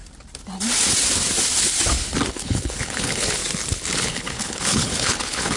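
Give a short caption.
Clear plastic bags crinkling and cardboard rustling as gloved hands shift plastic-wrapped meat packs.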